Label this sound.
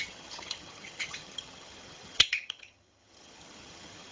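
clicker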